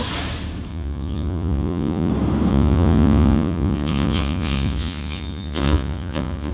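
2009 Autocar ACX garbage truck's CNG engine pulling up the street, growing louder until about three seconds in, then dropping off sharply as the driver lets off. A brief high squeal and a few short clanks follow.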